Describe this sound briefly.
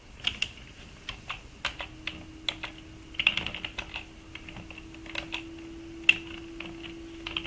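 Typing on a computer keyboard: irregular single keystrokes and quick runs of keys.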